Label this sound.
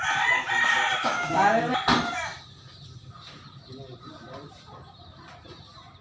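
rooster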